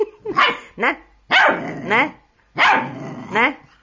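A puppy barking and yowling back in a quick run of short, pitched vocalisations, about seven in four seconds, several of them rising in pitch at the end.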